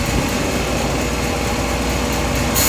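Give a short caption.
Sawmill bandsaw and its engine running as the blade cuts through coconut trunk wood, a steady loud machine noise.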